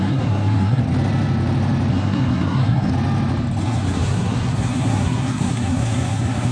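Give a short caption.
A 1500 hp monster truck engine idling steadily at an even, low pitch, heard loud from inside the cab.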